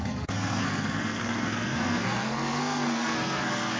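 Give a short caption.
Modified 4x4 truck engine running hard under load while pulling against another truck.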